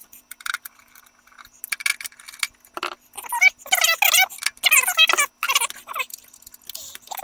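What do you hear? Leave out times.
Fast-forwarded audio of hands working on a DEC 3000 pedestal computer's case: quick jangling clinks and rattles of metal parts, mixed with snatches of high-pitched, sped-up chattering voice.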